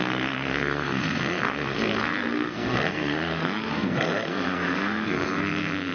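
MX2-class motocross bikes racing, their engines revving up and down over and over, the pitch rising and falling with the throttle through jumps and a corner.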